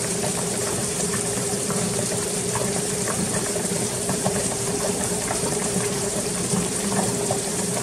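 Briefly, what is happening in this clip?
Sausage rounds frying in oil in a pan, a faint sizzle with many small crackles and pops over a steady low hum.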